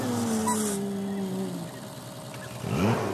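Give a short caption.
Diesel tipper truck engine running, its pitch shifting as the truck drives off.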